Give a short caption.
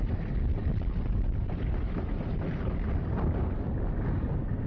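Wind buffeting the microphone over the steady rumble of a moving passenger train, heard from an open coach doorway.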